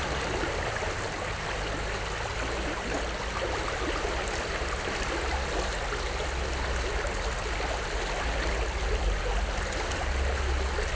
Emonska cesta, Ljubljana - flow of Gradaščica river
small Gradaščica river carries a lot of water and is flowing quickly after rainy days
(Sony PCM D50, DPA4060)